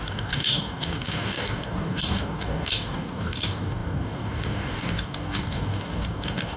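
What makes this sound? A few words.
Lego pieces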